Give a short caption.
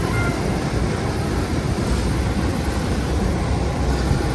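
Steady airport apron noise: the continuous hum and rumble of airliners and ground equipment at the gates, with faint intermittent beeping tones and a couple of sharp clicks.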